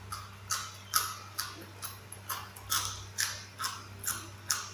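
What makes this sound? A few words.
chewing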